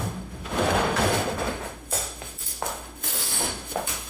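Glassware and dishes clinking and knocking as they are lifted out of a dishwasher's wire racks and set down. There is a sharp knock right at the start, the loudest sound, then scattered clinks and a ringing jangle about three seconds in.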